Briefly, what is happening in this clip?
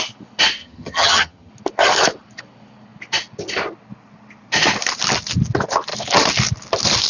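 A sealed box of trading cards being opened by hand: separate short scrapes and cracks of cardboard and packaging.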